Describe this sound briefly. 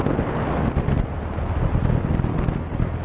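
Wind rushing over an outside-mounted camera microphone on a single-engine light airplane landing and rolling out.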